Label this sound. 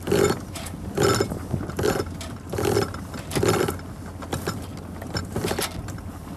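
winch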